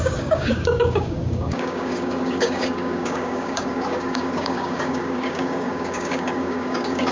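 A few short bursts of a woman's laughter, then a steady mechanical hum with a few sharp clinks of a metal spoon against steel bowls.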